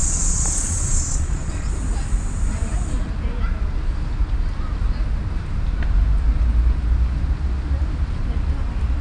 Lyon, Rue Chaziere, at the Villa Gillet
Children playing, insects.
Lyon, France